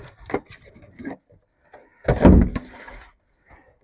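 Things being handled on a wooden workbench: a few light knocks, then a heavy thump about two and a half seconds in as a plastic jug of oil is set down on the bench.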